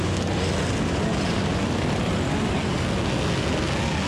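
Dirt bike engines running together in a steady, loud drone.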